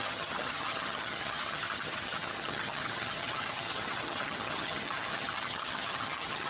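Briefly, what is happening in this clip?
Heavy rain falling steadily on a small sailboat's deck and canvas.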